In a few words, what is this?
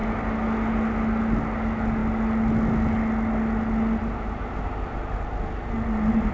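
ship engine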